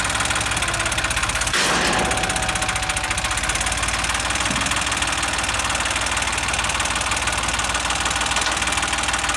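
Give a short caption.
Ford 1910 compact tractor's three-cylinder diesel engine running steadily at low speed while its front loader carries a steel frame.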